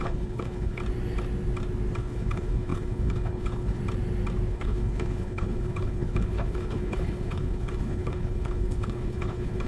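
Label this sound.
room tone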